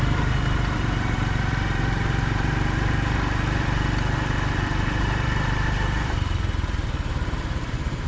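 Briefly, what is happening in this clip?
Small commuter motorcycle's engine running as it is ridden, heard from the handlebars.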